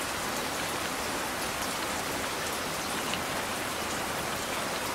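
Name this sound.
rain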